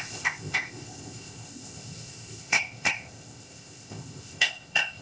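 A metal utensil clinks against a metal pot or bowl in quick short groups: three clinks, then two, then two. A steady hiss and low hum run beneath them.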